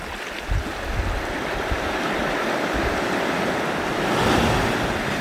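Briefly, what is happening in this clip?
Small waves breaking on a sandy beach and washing up the shore.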